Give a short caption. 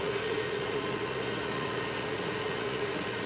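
International Harvester 3788 2+2 tractor's diesel engine running steadily under load while pulling a 13-shank chisel plow, heard from inside the cab. The level stays even throughout, with no change in engine speed.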